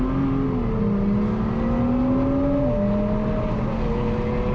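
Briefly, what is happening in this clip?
Nissan GT-R R35's twin-turbo V6 heard from inside the cabin over steady road and tyre noise while driving. The engine note sags.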